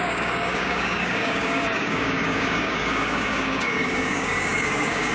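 Diesel engine of a wheel-type backhoe loader running steadily under working load, a dense continuous engine and machinery noise with a faint whine in it.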